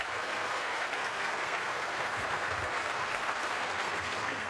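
Snooker crowd applauding a well-played safety shot, a steady clapping that tails off near the end.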